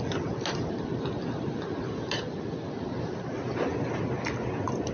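Eating sounds from a person eating noodles: a few short, sharp clicks over a steady low hiss, the loudest about half a second in, with others a little past the middle and near the end.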